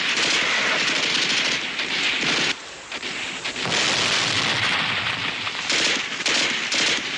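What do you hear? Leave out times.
Sustained machine-gun fire with rifle shots, in long rapid bursts.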